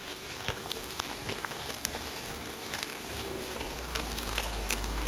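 Koala chewing eucalyptus leaves: irregular crisp crunching clicks, a few a second, as the leaves are bitten and chewed.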